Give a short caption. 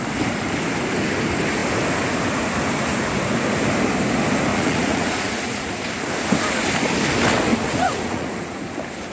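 Sea surf breaking close by and washing up over sand and around rocks, the rush of water swelling and ebbing with each wave.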